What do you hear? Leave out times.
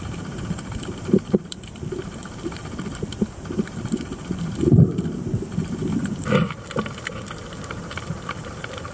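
Underwater ambience picked up by a camera held below the surface.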